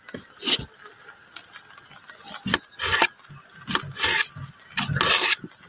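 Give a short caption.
Small kitchen knife cutting a cucumber on a wooden cutting board: a dozen or so sharp, irregular taps as the blade goes through and strikes the board.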